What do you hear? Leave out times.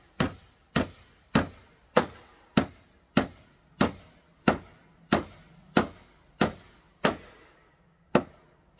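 Hammer driving nails into rough-sawn wooden boards: a light tap.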